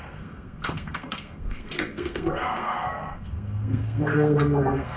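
A few light clicks, then a man gargling water with his head tipped back for about a second and a half near the end.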